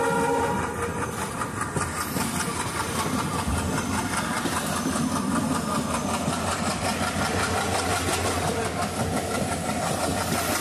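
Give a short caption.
Passenger train heard from on board, running along the line with a steady rumble and clatter of the coaches.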